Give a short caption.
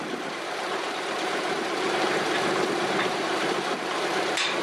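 An engine idling steadily under sharp hammer blows on metal.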